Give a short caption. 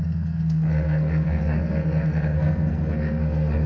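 A truck and its Salt Dogg SHPE2000 V-box salt spreader running while the spinner throws salt onto wet pavement: a steady low mechanical hum over a hiss of noise.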